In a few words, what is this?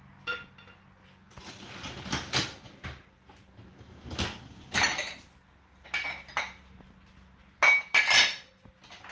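dishes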